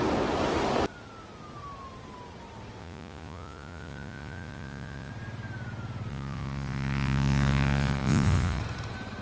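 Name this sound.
wind, siren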